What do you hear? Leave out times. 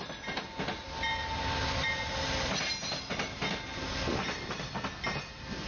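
Amtrak GE P42DC Genesis diesel locomotive passing close by, its engine running with a deep rumble and a steady whine.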